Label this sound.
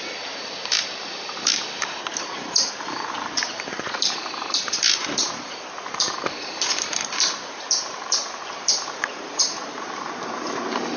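hummingbird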